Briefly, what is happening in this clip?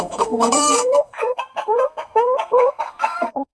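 Hen cackling in repeated phrases.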